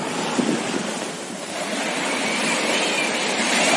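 Sea waves washing in with wind buffeting the microphone, swelling louder about two seconds in.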